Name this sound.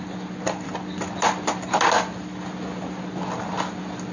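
toy truck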